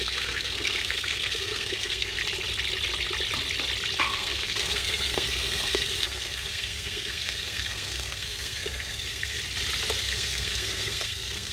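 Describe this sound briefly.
Pork belly pieces frying in hot vegetable oil in a steel wok, a steady sizzle, the stage that crisps the skin for crispy pork (moo krob). A few sharp clicks as the pieces are turned with a ladle.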